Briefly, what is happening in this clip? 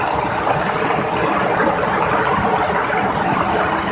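Water of a small rocky stream running and splashing over two little cascades between boulders, a steady even rush with no breaks.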